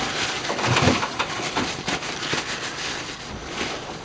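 A cloth rubbing and rustling over a small cocobolo box held in a lathe chuck, in soft, irregular scrapes and light handling knocks.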